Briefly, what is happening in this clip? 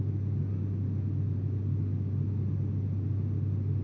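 ATR 72-600 turboprop engine and six-blade propeller heard from inside the cabin while the aircraft climbs after takeoff: a steady low propeller hum under an even rushing drone, with no change in pitch or level.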